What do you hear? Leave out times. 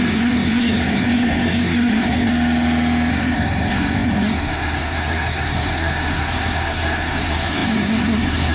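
Subaru Sambar kei truck engine running at a fast idle of about 2000 rpm, shortly after a cold start.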